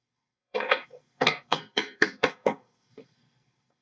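A tarot card deck being knocked: two softer strokes, then six quick sharp knocks at about four a second, and one faint knock near the end.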